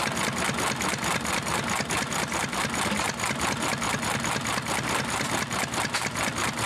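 Cushman gas engine running steadily with a rapid, even firing beat.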